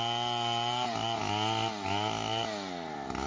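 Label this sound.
chainsaw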